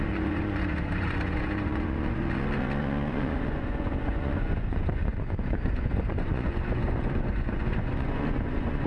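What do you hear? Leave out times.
Arctic Cat Wildcat side-by-side's engine running under load on a rocky uphill trail, heard from inside the open cab.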